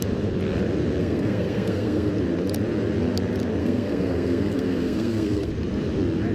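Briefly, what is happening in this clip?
Motocross bike engine heard from its own onboard camera, revving up and down over and over as the rider works the throttle and shifts, with the engines of the surrounding pack running underneath.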